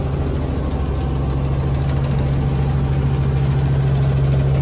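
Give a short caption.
Helicopter cabin noise: the engine and rotor running with a steady, loud low drone and hum, heard from inside the cabin.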